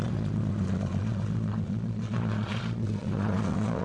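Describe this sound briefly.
Nissan Titan's V8 engine running at low revs as the pickup crawls over rock, a steady low drone that swells a few times with throttle, with scattered short clicks and knocks.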